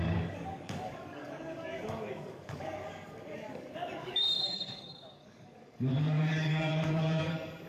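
A basketball bouncing on a concrete court while players and onlookers shout. A short, high-pitched whistle sounds about halfway through, and loud voices come in near the end.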